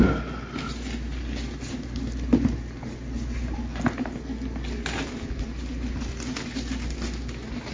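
Clear plastic shrink wrap crinkling and tearing as it is pulled off a cardboard drone box, in scattered crackles, with a sharp knock from the box being handled just after the start.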